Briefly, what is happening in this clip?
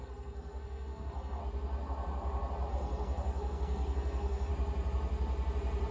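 Freightliner Class 66 diesel locomotive approaching, its two-stroke V12 engine a low throb that grows steadily louder.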